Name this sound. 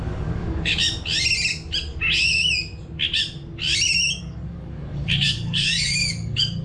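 thrush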